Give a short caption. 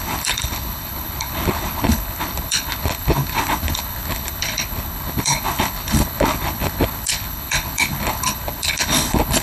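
Irregular light metallic clicks and ticks from a hex key working the Allen-head bolts of an exercise bike's front stabiliser as they are tightened.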